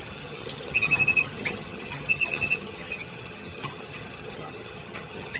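Canary nestlings cheeping in the nest: short runs of rapid, high peeps, twice in quick succession, with scattered single chirps between.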